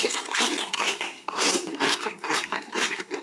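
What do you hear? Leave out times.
A person crunching and chewing a big mouthful of Korean kimchi close to the microphone, with crisp irregular crackles and wet mouth sounds.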